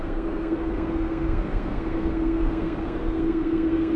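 Jet airliner engines running steadily: a constant tonal hum over an even rushing noise.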